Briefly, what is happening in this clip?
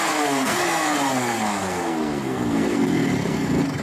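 Yamaha RX-King two-stroke single with a ported cylinder and an SMR aftermarket exhaust, revved repeatedly in sharp throttle blips, the revs falling away after each one.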